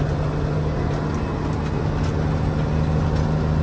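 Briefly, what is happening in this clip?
Truck engine running as the truck drives, heard from inside the cab.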